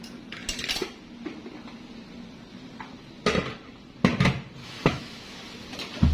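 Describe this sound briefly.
Metal tongs clinking against an aluminium steamer pot while a banana-leaf-wrapped cake is lifted out.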